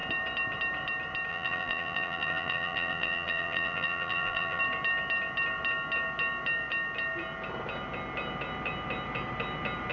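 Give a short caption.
Level-crossing bells, mostly old mechanical strikers, ringing rapidly and evenly, several bells of different pitch overlapping.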